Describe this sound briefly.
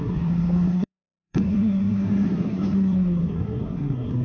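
Bus diesel engine heard from inside the saloon, pulling hard under acceleration with its pitch climbing.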